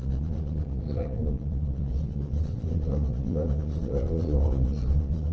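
Coloured pencil shading on paper: a soft, fast, even scratching of quick back-and-forth strokes.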